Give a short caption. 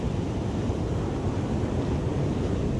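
Surf breaking and washing over rocks in a steady rush, with wind buffeting the microphone.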